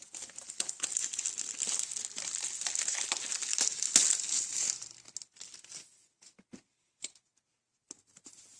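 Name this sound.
plastic wrap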